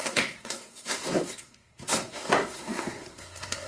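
Cardboard laptop box being laid down and its lid flipped open: a run of cardboard scrapes, rubs and knocks.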